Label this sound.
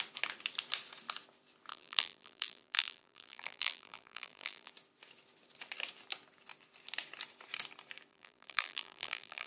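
plastic packaging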